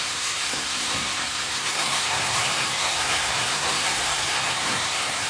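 Chicken and sliced onions sizzling steadily in a wok over high heat.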